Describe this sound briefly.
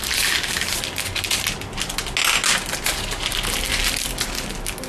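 Plastic and paper packaging crinkling and rustling as a set of makeup brushes is unwrapped.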